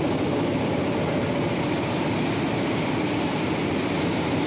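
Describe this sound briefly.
Loud, steady machinery noise of cotton roller gins running in a ginning mill: a dense, even mechanical din with a faint steady hum, unchanging throughout.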